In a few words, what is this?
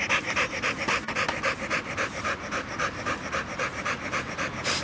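dog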